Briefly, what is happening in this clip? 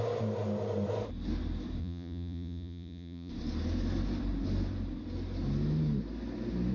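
Ragasa 4x4 truck's diesel engine revving on a slippery mud track.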